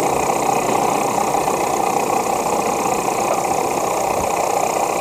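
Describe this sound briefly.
A boat's inboard engine running steadily as a constant drone.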